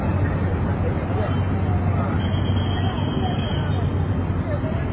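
Indistinct voices of several people talking over a steady low engine hum and road traffic noise.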